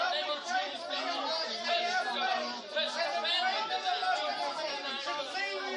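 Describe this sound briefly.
A group of people praying aloud at the same time, many voices overlapping into a continuous babble with no single voice standing out.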